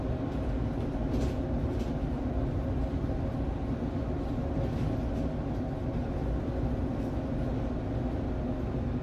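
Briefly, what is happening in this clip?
Inside a city bus while it drives: a steady drone of engine, drivetrain and road noise with a low hum, broken by occasional short rattles and clicks.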